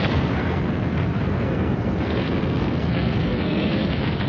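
A large explosion: a sudden loud blast that carries on as a steady, dense rumble of noise.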